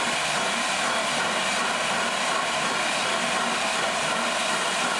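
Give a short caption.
Gresley A4 steam locomotive standing with its safety valves blowing off.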